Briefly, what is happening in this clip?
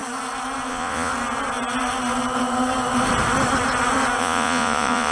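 A Walkera TALI H500 hexacopter's six rotors buzzing steadily like an angry bee swarm, picked up by the drone's own camera.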